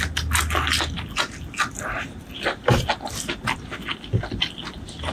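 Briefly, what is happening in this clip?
Close-miked eating: a person chewing and crunching food.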